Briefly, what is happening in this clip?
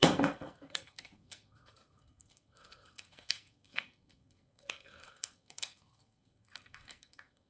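Gloved hands handling a plastic phone-charger housing and its small parts: irregular clicks and knocks.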